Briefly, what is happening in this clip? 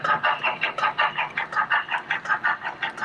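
Steam-locomotive chuffing played by a model 14xx tank engine's Zimo DCC sound decoder through its on-board speaker.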